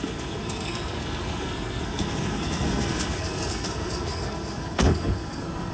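A car door slammed shut once about four and a half seconds in, a single loud thud, over the steady low rumble of a car idling.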